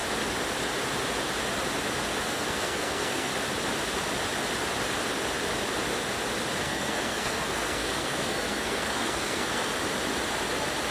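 Waterfall pouring over a rock ledge into a rocky pool: a steady rush of falling water with no let-up, the flow running high after a week of heavy rain.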